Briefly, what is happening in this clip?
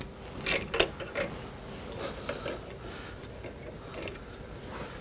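Hand tapping at a metal lathe: a half-inch bottoming tap in a tap wrench being handled after reaching the bottom of the hole, giving scattered faint metallic clicks and clinks.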